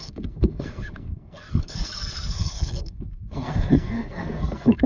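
Conventional fishing reel being cranked in to retrieve a hooked fish, its gears whirring in two spells, a short one at the start and a longer one about two seconds in, among knocks and rubs of handling against the kayak.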